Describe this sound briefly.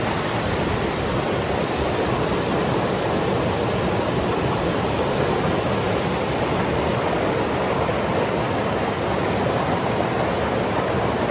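A river rushing over rocks.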